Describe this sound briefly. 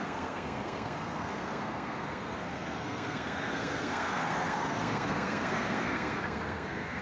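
Road traffic on a wide city avenue.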